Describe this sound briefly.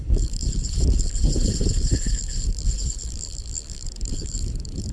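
Wind buffeting the microphone in gusts, with the whir of a spinning reel being cranked to retrieve a lure.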